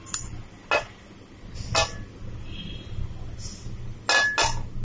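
Cookware clinking and knocking: about seven sharp clinks at irregular intervals, two of them close together near the end, over a low steady hum.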